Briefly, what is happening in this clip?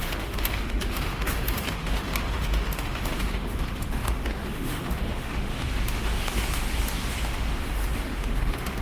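Rainy city street ambience: a steady hiss of rain and traffic on wet roads over a low rumble, with footsteps on wet pavement and scattered ticks of drops.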